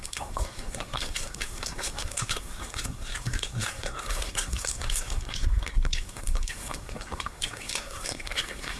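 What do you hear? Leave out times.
Close-miked mouth sounds of biting and chewing, with crackling clicks of shells being cracked and pulled apart from shell-on sea crayfish in chili sauce.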